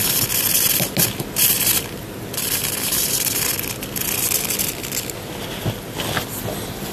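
Hitec HS125MG metal-gear wing servo running briefly under a servo tester, its small motor and gears whirring faintly as the horn moves, with two sharp clicks about half a second in. The servo responds to the tester after its cable replacement.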